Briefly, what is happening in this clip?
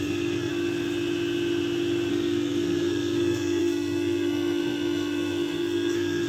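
Steady mechanical hum of a running motor-driven machine.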